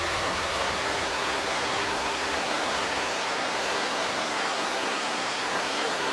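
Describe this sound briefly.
Steady, even rush of a waterfall, falling water hissing without a break.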